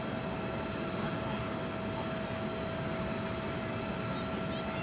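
Embraer ERJ-145-family regional jet on approach with its landing gear down, its twin rear-mounted turbofans giving a steady rushing noise with a constant whine.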